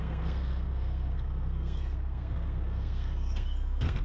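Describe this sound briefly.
Heavy diesel truck engine idling.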